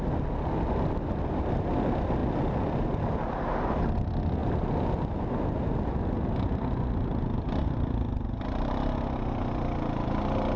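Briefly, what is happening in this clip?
Honda Rancher 420 ATV's single-cylinder engine running steadily as the quad drives through deep snow.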